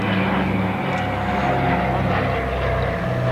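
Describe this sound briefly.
A Short Sunderland four-engine piston flying boat flying past overhead. Its propellers and engines drone with a pulsing beat, and the pitch falls slowly as it moves away.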